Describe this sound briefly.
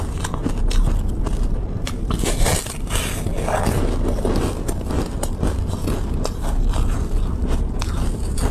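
Biting and chewing refrozen shaved ice, a dense, continuous run of crunches and crackles.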